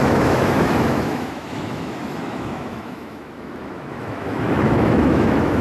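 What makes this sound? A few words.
sea waves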